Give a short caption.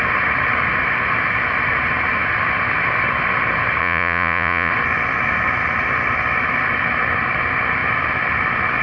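Shortwave static from a software-defined radio receiver in AM mode, tuned around 10 MHz: a steady hiss.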